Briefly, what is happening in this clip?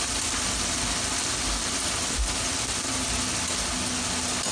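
Onions and berbere paste sizzling steadily in a nonstick frying pan, being fried down on lowered heat. Now and then a wooden spoon clicks and scrapes against the pan.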